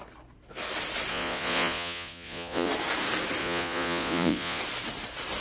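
Packaging rustling as a mailed parcel is unpacked by hand, starting about half a second in.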